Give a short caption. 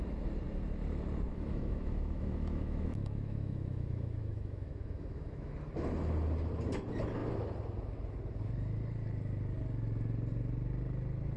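Motorcycle engine running steadily while riding, its pitch rising and falling with speed.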